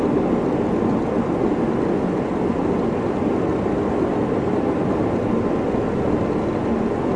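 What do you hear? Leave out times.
Steady low rumbling background noise, even and unchanging.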